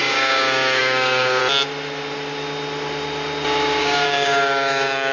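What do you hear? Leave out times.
Knocks and clatter as a Metabo benchtop thickness planer is set down and handled.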